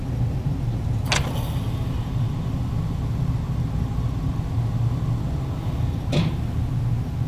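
Two sharp cracks about five seconds apart, one about a second in and one near the end, from .22 Walther GSP target pistol shots heard from the target end of the range, over a steady low rumble.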